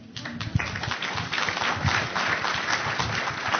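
Audience applauding. The clapping starts about half a second in and builds to a steady patter.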